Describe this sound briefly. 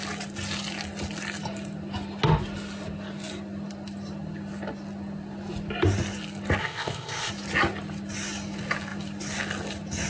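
Hands kneading soft, oily dough in a stainless steel bowl while working in flour: continuous squishing and slapping, with a few sharp knocks.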